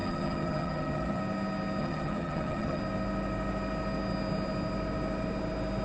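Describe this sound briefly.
Steady helicopter drone, an even hum of several constant tones that does not change.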